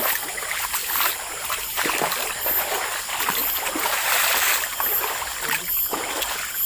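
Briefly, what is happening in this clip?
Irregular splashing and sloshing steps through shallow water, over a steady high chorus of insects.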